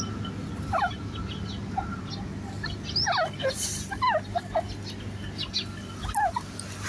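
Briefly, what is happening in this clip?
Grey francolin giving soft, short chirping notes that slide downward in pitch, scattered irregularly.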